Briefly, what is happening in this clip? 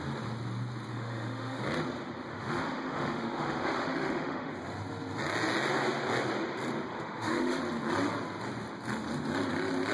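Monster truck engines revving hard again and again.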